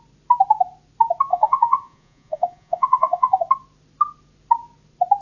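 SillyTavern Blip extension playing rapid, short pitched blips as the chat text appears, simulating a character's speech. The blips come in quick runs that step up and down in pitch, broken by short pauses.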